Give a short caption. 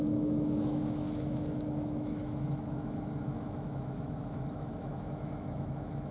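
Interior running noise of an LNER Azuma Class 801 electric train in motion.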